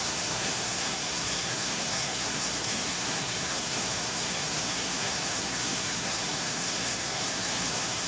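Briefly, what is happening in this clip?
Arc welding machine humming steadily.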